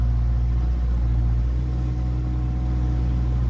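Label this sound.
tractor engine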